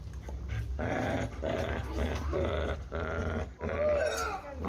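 Pit bull growling as it bites and tugs a lure hanging from a spring pole. A steady low growl runs underneath, and louder, higher growls come in stretches from about a second in, bending in pitch.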